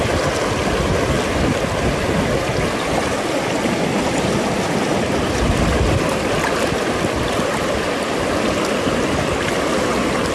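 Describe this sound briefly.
River water rushing steadily, with a few brief low thuds and faint high clicks.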